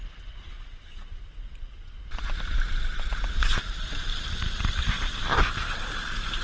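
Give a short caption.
Four-wheel drive pushing through a flooded creek, heard from inside the cab: the engine running low under the wash of water.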